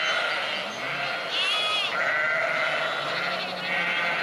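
Sheep bleating, several calls overlapping, with one loud arching bleat about two seconds in.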